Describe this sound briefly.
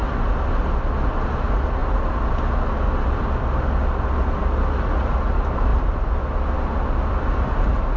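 Steady road and engine noise inside a car cruising at freeway speed: an even low rumble with tyre hiss over it.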